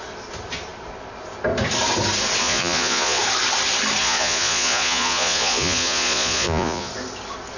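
Kitchen tap running into a sink for about five seconds while a wooden cutting board is rinsed under it, with a few knocks of the board against the sink. The water stops with a knock near the end.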